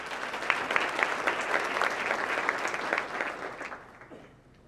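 Audience applauding, many hands clapping at once, the clapping tapering off and dying away about four seconds in.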